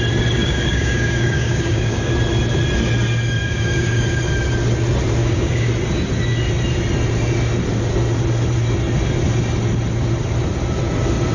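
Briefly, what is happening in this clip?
Regional push-pull train of double-deck coaches with an electric locomotive running in along the station track, with a steady hum of running gear and traction.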